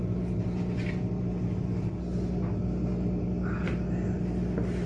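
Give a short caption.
A steady machine hum over a low rumble, with a few light rustles and knocks as clothes are handled and loaded into a front-loading washer.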